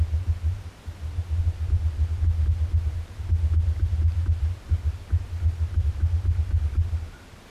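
Enduro motorcycle engine idling, heard only as a low, uneven pulsing, cutting off about seven seconds in.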